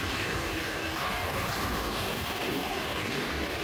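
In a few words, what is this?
tractor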